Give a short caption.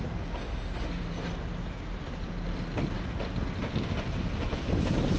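M62 diesel-electric locomotive's two-stroke V12 engine running with a steady low throb as the locomotive rolls slowly through the yard.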